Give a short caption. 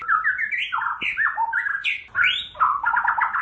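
White-rumped shama singing.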